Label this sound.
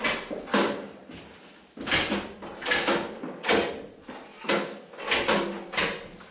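knocks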